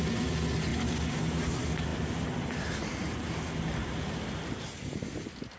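Wind rumbling on the microphone, loudest at first and dying away over several seconds, with a light click about one and a half seconds in and another near the end.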